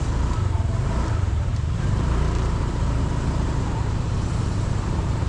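Steady road noise of riding a motor scooter, dominated by a heavy low rumble of wind on the microphone, with engine and traffic sound underneath.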